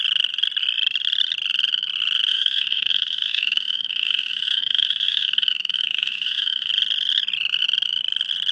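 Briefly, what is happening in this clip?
A dense frog chorus: many frogs calling at once in short, high, overlapping calls that repeat without a break.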